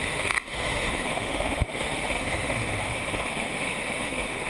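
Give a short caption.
Steady rush of wind and spray with the drone of the outboard engine of an RNLI D-class inflatable lifeboat running at about 21 knots through swell, with an RAF Sea King helicopter flying close alongside.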